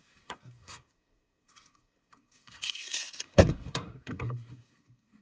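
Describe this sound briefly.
Handsaw cutting across a 2x6 wooden board.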